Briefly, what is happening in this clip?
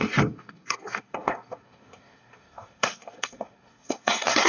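A cardboard Panini Playbook hockey card box being handled and opened by hand: irregular rustling, scraping and sharp taps of cardboard.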